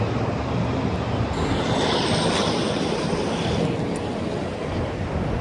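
Distant diesel freight locomotives rumbling, mixed with wind on the microphone. The noise swells a little about one and a half seconds in.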